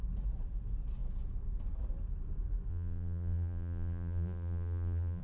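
Steady low rumble of a moving car's engine and road noise, heard from inside the cabin.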